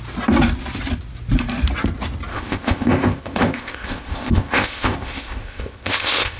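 Cardboard box and packaging being handled: a few irregular dull knocks and some rustling, with a burst of crinkling near the end.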